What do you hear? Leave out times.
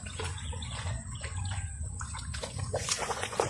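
Shih Tzu splashing and wading through a shallow muddy puddle.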